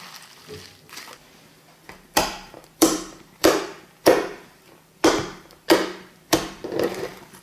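Hands squishing and pressing sticky slime: soft wet crackles at first, then seven sharp pops, one roughly every half second to a second, as fingers push into the mound and trapped air bursts out.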